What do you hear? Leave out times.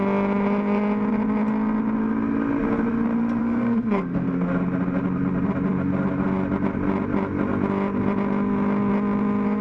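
Mk1 Toyota MR2 race car's mid-mounted four-cylinder engine under hard acceleration, heard from inside the cabin.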